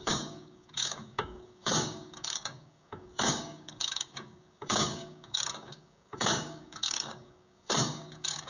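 Thread-locked wheel bearing screw on a BMW E39 front steering knuckle being worked loose with a ratcheting wrench. Each pull makes a harsh crack as the thread locker gives way, seven pulls about every one and a half seconds, and each is followed by a few lighter ratchet clicks as the wrench swings back.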